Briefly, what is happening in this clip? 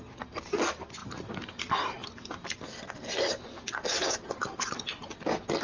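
Close-miked eating of bone marrow: slurping and sucking the soft marrow out of hollow bone sections, with wet chewing and lip smacks between.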